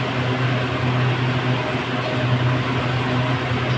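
An air cooler and a fan running together: a steady low hum with an even rush of moving air.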